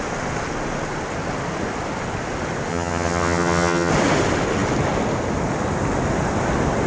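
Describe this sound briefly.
Ocean surf washing onto a beach: a steady hiss of waves that swells each time a wave breaks.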